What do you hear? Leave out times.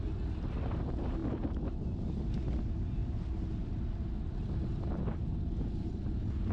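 Wind buffeting the microphone and tyre rumble from a fixed-gear bicycle rolling over cracked asphalt, with scattered light knocks and rattles from bumps in the road.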